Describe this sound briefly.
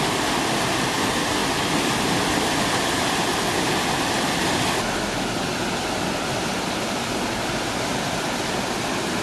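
Steady rushing of a fast mountain stream tumbling over rocks and small drops.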